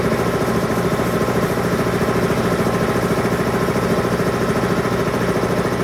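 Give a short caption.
A machine running steadily with a fast, even vibrating rattle and a drone of several fixed tones. It does not change.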